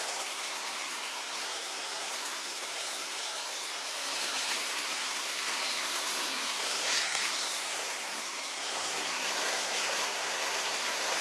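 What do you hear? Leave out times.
Lionel model trains running on three-rail tubular track.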